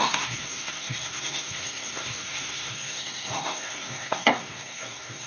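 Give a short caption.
Sliced onions sizzling in hot oil in a kadhai, a steady frying hiss.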